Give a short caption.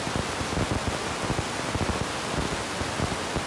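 Steady rushing hiss with an uneven low rumble underneath, unchanging throughout.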